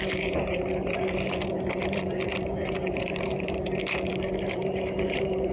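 Hands handling crinkly foil and plastic toy packaging: light rustling, crackling and small clicks, with one sharper click a little past three and a half seconds in. A steady low hum runs underneath.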